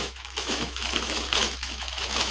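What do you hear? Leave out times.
Clear plastic saree wrappers crinkling and rustling as they are handled and taken out of a cardboard box, in uneven bursts with short pauses.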